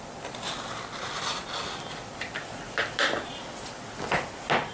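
Box cutter blade slitting the seal along the edge of a cardboard phone box, a scratchy scrape, followed by four sharp clicks and knocks as the box is handled, the loudest just after three seconds in.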